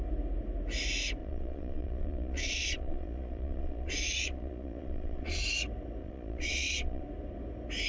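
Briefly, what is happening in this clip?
Barn owl nestling giving its hissing, rasping begging call.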